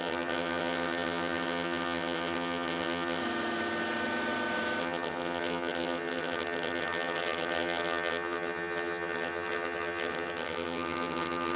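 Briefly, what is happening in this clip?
Metal lathe running, its drive gears whining in several steady tones as the chuck turns a metal workpiece.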